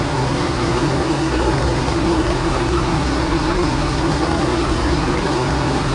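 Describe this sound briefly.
Supercharged Ford engine in a blown flat-bottom boat running hard.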